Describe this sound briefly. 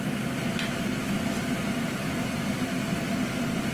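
Eggplant and blended tomato sizzling in a nonstick frying pan as they are stirred with a spatula, with a few short clicks of the spatula knocking against the pan.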